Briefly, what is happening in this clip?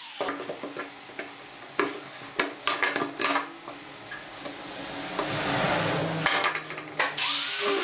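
Small angle grinder with a sanding disc running and sanding a curved wooden board: a steady motor whine with the hiss of abrasive on wood.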